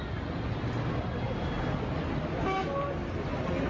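Road traffic running steadily close by, with the low rumble of vehicle engines. About three seconds in comes a brief flat horn toot.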